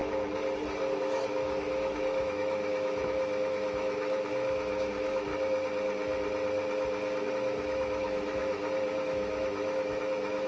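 AEG stand mixer's motor running steadily under load, its dough hook kneading bread dough in the steel bowl: a steady, unchanging whine.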